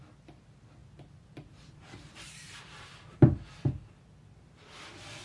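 An iPad Air in a folio case being handled on a desk: scattered light clicks and taps, two rubbing hisses as the case is moved, and two sharp knocks about half a second apart, the loudest sounds, roughly two-thirds of the way in.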